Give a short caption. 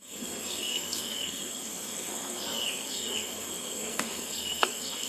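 Tropical forest insects droning steadily at a high pitch.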